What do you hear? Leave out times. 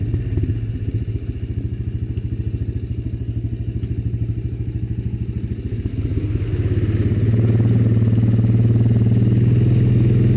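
Honda Recon ATV's single-cylinder four-stroke engine running while riding over a dirt trail, with a few loud throttle-ups and quieter easing-off stretches between them.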